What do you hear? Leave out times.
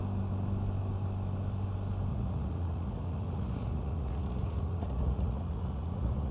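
Honda Vario 125 scooter's single-cylinder engine running at a steady cruise, with wind and road rumble on the microphone.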